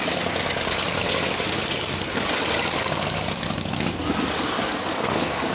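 Customized Moto Guzzi motorcycle, believed to be a V11, its air-cooled transverse V-twin engine idling steadily through an aftermarket exhaust.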